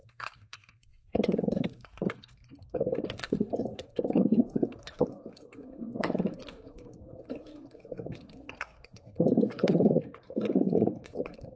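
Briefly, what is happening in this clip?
Croakers calling underwater, picked up by hydrophone.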